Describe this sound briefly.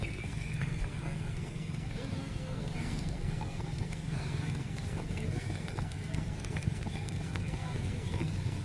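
Footsteps of runners jogging past on a grass-and-dirt track, an irregular patter of footfalls over a steady low rumble, with indistinct voices in the background.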